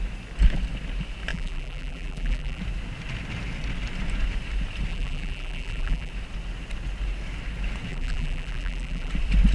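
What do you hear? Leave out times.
Wind buffeting and trail rumble on a helmet-mounted action camera during a mountain-bike ride.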